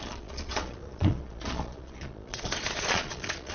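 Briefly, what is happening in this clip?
Trading-card packs and cards being handled.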